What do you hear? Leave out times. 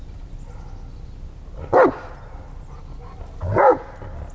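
Giant Schnauzer barking at a horse.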